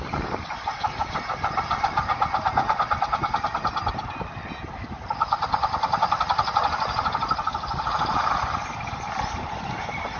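1905 White steam car's engine exhausting in rapid, even chuffs as the car pulls away with its boiler near 1,000 PSI. The beats fade briefly about four seconds in, then pick up again.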